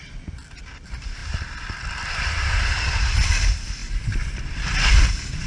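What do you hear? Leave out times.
Head skis hissing and scraping through soft spring snow in a run of turns.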